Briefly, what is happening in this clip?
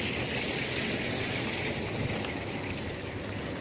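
Tiered garden fountain splashing steadily.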